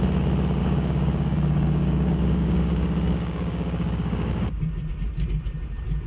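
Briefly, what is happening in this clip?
Float plane's piston engine heard from inside the cabin.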